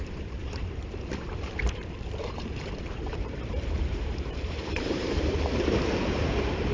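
Small sea waves lapping and splashing against rocks, with wind rumbling on the microphone; a louder wash of water swells about four and a half seconds in.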